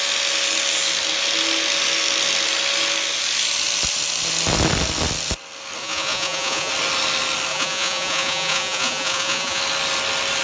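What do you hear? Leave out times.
Angle grinder with a flap disc grinding the steel head of an old hammer: a steady motor whine over the rough hiss of abrasive on metal.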